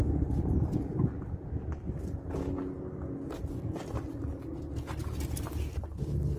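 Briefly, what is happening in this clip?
A steady low mechanical hum, with scattered light knocks and footsteps.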